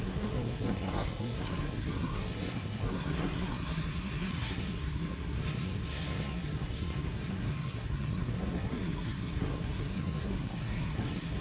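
Several quad ATVs idling together in a line: a steady, unbroken low engine drone.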